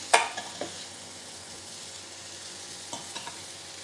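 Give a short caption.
Chicken pieces sizzling on the hot grill plate of a Ninja Foodi Max health grill while metal tongs turn them, with sharp clacks of the tongs on the plate.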